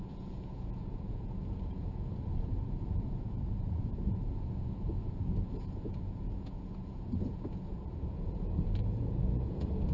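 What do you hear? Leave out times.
Car driving, heard from inside the cabin.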